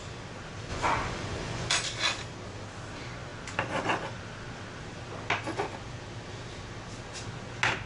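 A metal slotted spatula clattering and scraping against a small nonstick frying pan while turning a fried egg, in about five short strokes, the sharpest about two seconds in and near the end.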